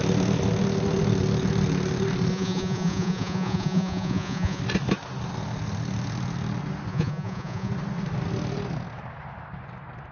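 Lawn mower engine running steadily, gradually getting quieter, with a sharp click about halfway through; its sound drops off abruptly near the end.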